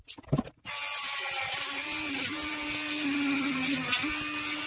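Rotary tool on a flexible-shaft extension starting about a second in and then running steadily, its round grinding stone grinding leftover spot-weld points off the tops of used lithium-ion cells. Its pitch sags slightly now and then as the stone bites.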